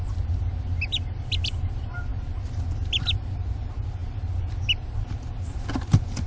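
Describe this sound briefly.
Wood duck ducklings peeping from the nest box.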